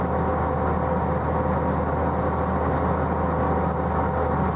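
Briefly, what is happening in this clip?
Wakely 1240 mobile roller mill crimping maize, driven by the hitched tractor: a loud, even mechanical drone with a few steady whining tones over a low hum.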